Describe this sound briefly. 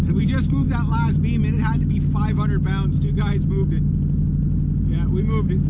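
Steady engine and road drone of a small car cruising at constant speed, heard from inside the cabin, with a man talking over it.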